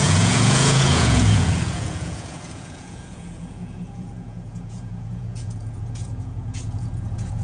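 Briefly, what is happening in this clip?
A box Chevy's engine running steadily.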